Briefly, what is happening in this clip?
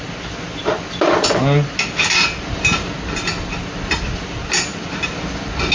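Steel bolts and brackets clinking and tapping as 3/8 bolts are worked through an axle bracket by hand: scattered light metal clinks.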